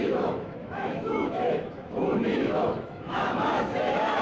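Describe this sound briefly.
Large crowd of protesting teachers shouting together in loud group voices.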